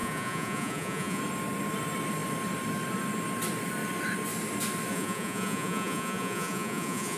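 Automatic car wash heard from inside the car: water spray and spinning cloth brushes washing over the body, with a steady run of machinery noise and a thin steady whine, and a couple of faint clicks midway.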